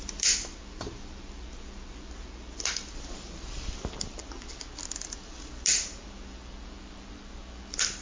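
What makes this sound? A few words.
lighter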